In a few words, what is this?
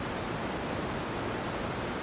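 bird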